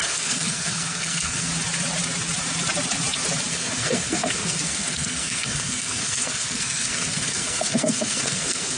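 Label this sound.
ambient noise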